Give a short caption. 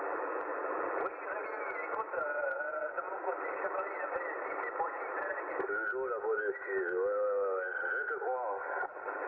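A distant station's voice received in single sideband on a Yaesu FT-450 transceiver on CB channel 27 (27.275 MHz): thin, narrow and hard to make out under steady hiss.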